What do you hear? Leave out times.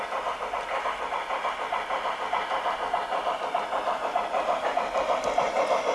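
Garden-railway model of HSB steam locomotive 99 7245 running, its sound unit chuffing in an even rhythm that grows louder as it draws near.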